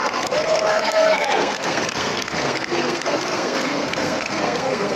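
Concert audience applauding steadily, with voices in the crowd close by and one voice held for about a second near the start.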